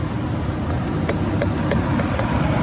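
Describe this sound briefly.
Steady low outdoor background rumble with a few faint clicks.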